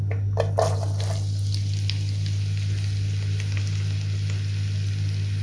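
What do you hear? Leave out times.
Chopped onions tipped into hot oil in a frying pan.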